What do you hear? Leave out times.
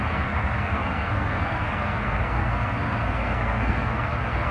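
River water rushing over shallow rocky rapids: a steady, even wash of noise.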